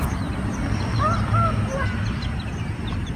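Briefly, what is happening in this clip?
Birds chirping and calling throughout over a steady low rumble of wind on the microphone.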